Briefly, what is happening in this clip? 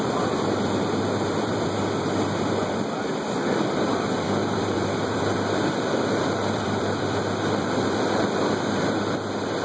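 A boat underway: a steady low engine hum under a rushing wash of wind and water.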